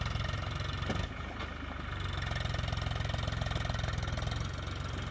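Diesel tractor engine running steadily with a fast, even chugging beat while the tractor hauls a heavily loaded sand trolley along a muddy track.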